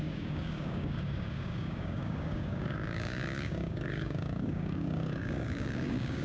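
Off-road motorcycle engine running steadily while riding a dirt trail, with a brief burst of hiss about two and a half seconds in.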